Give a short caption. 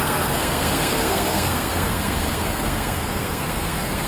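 Steady rumble of street traffic.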